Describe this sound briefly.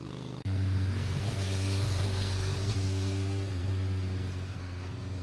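Motorcycle engines on a winding road, in spliced clips.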